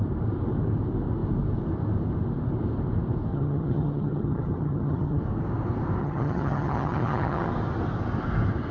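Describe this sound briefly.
Steady engine and tyre rumble of a car driving at speed on a motorway, heard from inside the cabin, with a few swells of louder hiss.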